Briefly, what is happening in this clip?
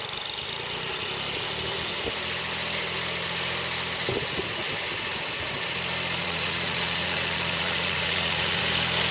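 Iseki TX2160 compact tractor's engine running steadily under load as it tows a trailer through mud, growing louder as it approaches and draws alongside.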